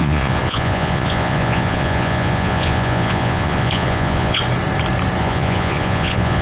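A man eating fried sausage dipped in ranch: close chewing with scattered short, sharp wet mouth clicks and smacks every second or two.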